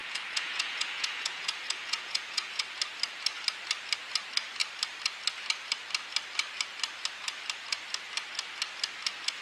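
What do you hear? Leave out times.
Mechanical wind-up kitchen timer ticking steadily as it counts down.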